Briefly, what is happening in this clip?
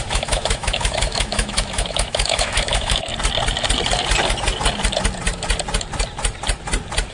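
Tractor engine chugging at a fast, steady beat, the engine sound going with the toy John Deere tractor as it drives along.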